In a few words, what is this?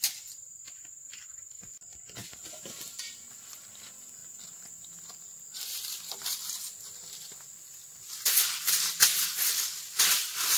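broom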